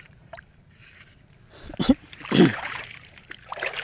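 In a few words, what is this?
water splashing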